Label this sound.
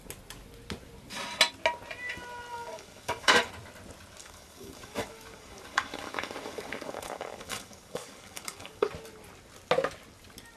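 cat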